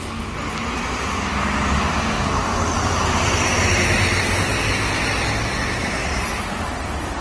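Road traffic going past: a heavy vehicle's engine rumble with tyre noise, swelling over a few seconds as it passes and then easing.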